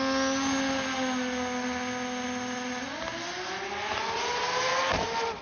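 Drag race car engines held at a steady high pitch on the start line, with a high whistle above them. About three seconds in they launch, and the pitch climbs steadily as they accelerate away. Near the end there is a sharp crack, and the sound drops away quickly.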